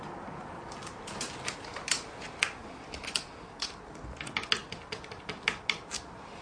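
A run of faint, irregular clicks and scratches: a cat's claws catching and scrabbling as it squeezes under a low bed.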